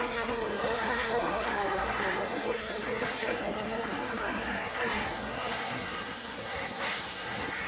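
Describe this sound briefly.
Air-ambulance helicopter flying away.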